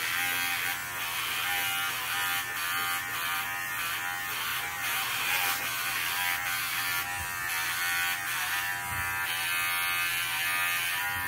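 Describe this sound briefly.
Arco cordless pet clipper running with a steady buzz as it shaves through a standard poodle's curly coat on the flank and hindquarters.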